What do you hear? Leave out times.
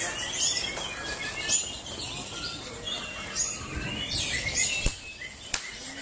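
Several caged contest white-rumped shamas (murai batu) singing at once: a dense, overlapping stream of whistles, trills and chirps.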